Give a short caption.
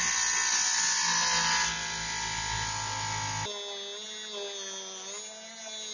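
Bench grinder running a 3M Scotch-Brite deburring wheel, with the steel head of a rusty claw hammer pressed against it. The motor hums up to speed.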